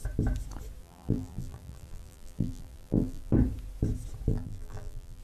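Dry-erase marker writing on a whiteboard: a run of short, irregular strokes and taps as a word is written out.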